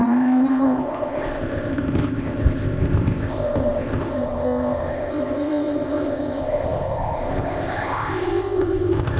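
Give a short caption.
2014 Kawasaki ZX-10R's inline-four engine on track.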